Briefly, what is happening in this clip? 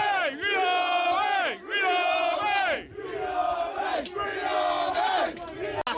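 Football supporters chanting and shouting together in celebration, loud repeated rhythmic phrases from many voices.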